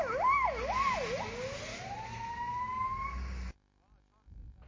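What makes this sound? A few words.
siren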